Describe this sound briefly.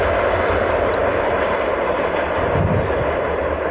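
CN train #559's diesel locomotive and its wheels on the rails, running steadily and slowly fading as the train moves away.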